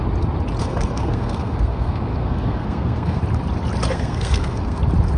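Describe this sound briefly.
Low, gusty rumble of wind buffeting the microphone outdoors, with a few faint scattered ticks.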